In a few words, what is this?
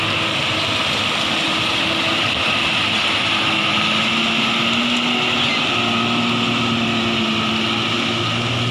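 truck engine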